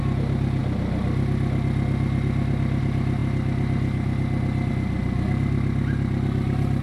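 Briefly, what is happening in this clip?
Rock-crawling buggy's engine revved in repeated short throttle blips, each rising and falling in pitch, while the buggy works up a steep rock face.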